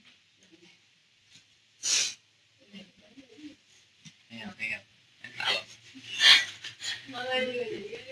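A person's voice, low and indistinct, with short breathy noises about two seconds in and again, louder, about six and a half seconds in.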